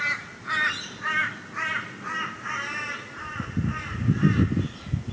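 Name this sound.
crow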